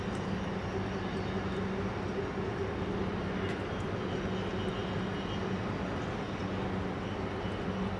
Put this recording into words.
construction noise from the opposite side of the building